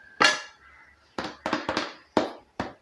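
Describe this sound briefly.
A fabric-and-mesh bird travel carrier being handled.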